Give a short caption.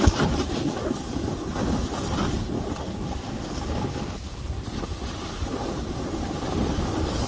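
Snowboard sliding and scraping over snow, with wind rushing over the microphone.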